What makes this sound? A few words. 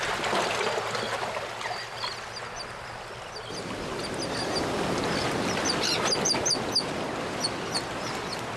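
bird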